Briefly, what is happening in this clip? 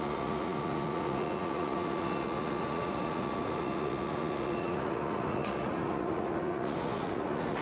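A 1250-ton hydraulic open-die forging press running: a loud, steady mechanical din with a constant hum.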